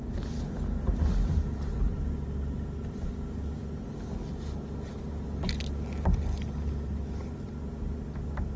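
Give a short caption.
Steady low rumble with a faint hum on board a plastic fishing kayak at sea, broken by a few sharp knocks and clicks as gear is handled.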